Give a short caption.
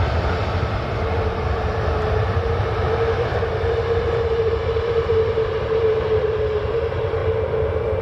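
Jet engines of an arriving Boeing 737 MAX 8 running, a steady drone with a held, slightly wavering tone over a broad rumble.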